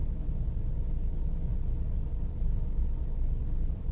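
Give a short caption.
Steady low background rumble inside the van's cab.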